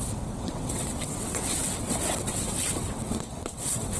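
Camping gear being handled in a carry wagon: a rolled canvas tent and its straps shifting, with light knocks and two sharp clicks in quick succession about three and a half seconds in.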